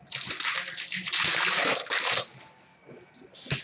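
Trading cards and their plastic and foil packaging being handled on a glass counter: a rustling, crinkling scrape lasting about two seconds, then a single click near the end.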